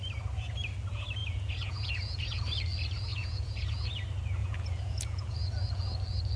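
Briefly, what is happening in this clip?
Wild birds calling in open farmland: many short chirps.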